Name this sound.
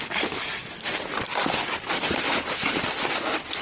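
fire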